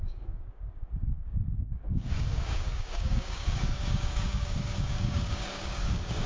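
Yato YT-82185 portable band saw switched on about one and a half seconds in, its motor and blade starting with a brief rising whine and then running steadily with a dense mechanical noise as the blade is lowered to cut a PVC pipe. Before it starts there is only a low handling rumble and a few light clicks.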